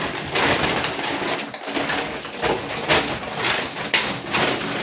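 Large plastic grocery sack rustling and crinkling in irregular surges as it is lifted and opened by hand.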